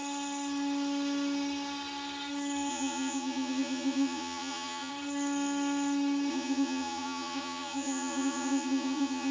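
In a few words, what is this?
CNC router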